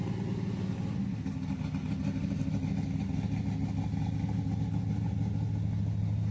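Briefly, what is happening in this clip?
Carbureted big-block Chevy V8 idling steadily.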